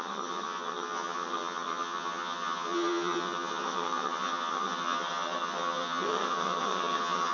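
Steady machine-like whirring hum with no change in level, with a few faint short tones sounding beneath it.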